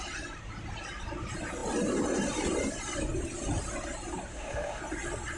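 Inside a Scania bus driving through heavy rain: a steady low engine and road rumble under the hiss of rain and spray on the windscreen, with a louder rush about one and a half seconds in.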